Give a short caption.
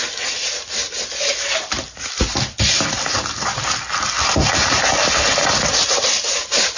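Irregular scratching and rubbing with small ticks as diamond painting bead bags and packaging are handled and labelled at a desk.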